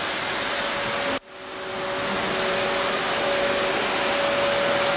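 Lionel O gauge model trains running on the layout track: a steady rolling rumble of wheels on rail with a constant motor hum. The sound cuts out abruptly about one and a half seconds in, then fades back up.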